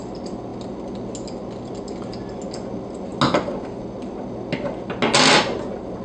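Small metal clicks and clinks from hands working the brass nozzle and heater block of a 3D-printer print core loose, with faint ticks throughout, a sharp click about three and a half seconds in and a louder brief clatter just after five seconds.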